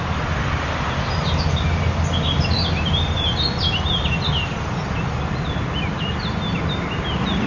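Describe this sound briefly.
Diesel engine of a GAF 100 R/V track maintenance vehicle running with a steady low hum as it drives away, slowly fading out.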